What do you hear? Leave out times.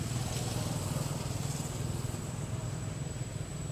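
Outdoor background: a steady low rumble with faint distant voices.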